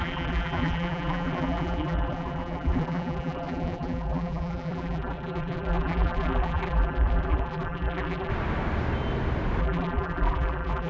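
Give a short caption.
Car driving on a road.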